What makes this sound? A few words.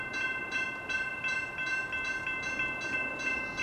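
crossing bell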